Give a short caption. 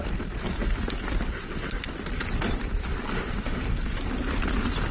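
Mountain bike rolling down a dirt singletrack: wind rushing on the microphone and tyre noise, slowly building as speed picks up, with scattered clicks and rattles. It opens with a few short knocks and handling noises as the rider sets off.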